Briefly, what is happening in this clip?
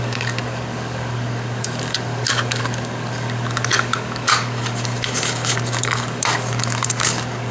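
Logitech G500s gaming mouse's buttons clicked over and over by hand: many short, sharp plastic clicks at an uneven pace.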